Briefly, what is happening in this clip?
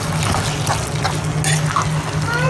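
A spoon stirring thick lemon pickle in a pan. There are a few sharp clinks of the spoon against the pan over a soft, wet churning of the masala-coated lemon pieces.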